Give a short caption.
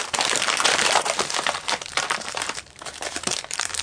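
Plastic packaging and a potato chip bag crinkling as groceries are handled and unpacked onto a table.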